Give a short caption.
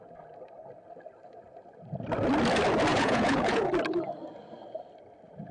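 Scuba regulator exhalations heard underwater.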